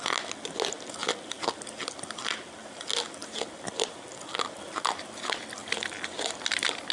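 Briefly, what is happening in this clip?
Close-miked eating: crisp bites and crunchy chewing of a dry, crunchy snack.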